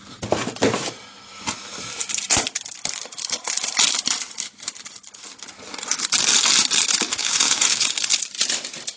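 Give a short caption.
Crinkling and tearing of a foil blind-bag and its cardboard box as a Funko Mystery Mini figure is unwrapped by hand, with scattered sharp clicks among the rustling.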